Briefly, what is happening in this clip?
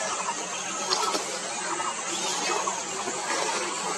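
Forest ambience: a steady high hum with many short, scattered chirps of distant birds.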